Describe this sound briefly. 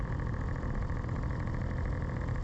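Paramotor's engine and propeller running steadily at constant throttle in flight, a loud, even drone that neither rises nor falls.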